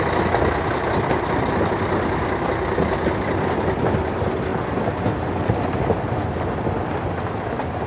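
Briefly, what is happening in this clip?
Engine of a heavy multi-axle military truck running steadily as it drives through shallow water onto a floating bridge.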